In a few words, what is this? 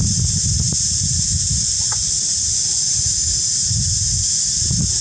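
insects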